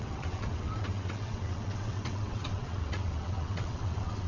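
Light, irregular clicks, roughly two a second, over a low steady hum: hands pressing a cluster of imbricata succulent rosettes and loose soil into a ceramic pot.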